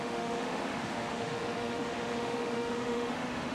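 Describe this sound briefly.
Steady running of a mobile crane's diesel engine.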